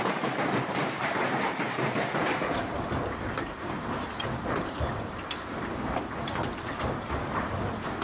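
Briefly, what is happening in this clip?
Heavy hail pelting down: a loud, dense clatter of countless hailstones striking.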